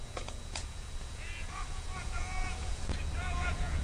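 A single sharp impact of a baseball about three seconds in, such as a pitch popping into a glove or off a bat. Distant players call out across the field before and after it.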